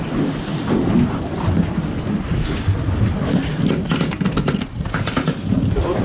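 Wind buffeting the microphone over a steady low rumble on deck, with a quick run of sharp taps and knocks about three and a half to five and a half seconds in.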